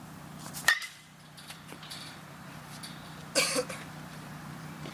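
A baseball bat strikes a ball about a second in, a sharp crack with a short ring. A second loud clatter comes about two and a half seconds later, over a steady low hum.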